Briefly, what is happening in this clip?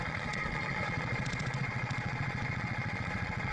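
Royal Enfield Classic Electra's single-cylinder engine running steadily under way, with wind and road noise.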